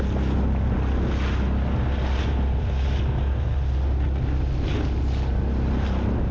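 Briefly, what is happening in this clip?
Inflatable boat running through choppy sea: a loud, steady low rumble of its motor and wind on the microphone.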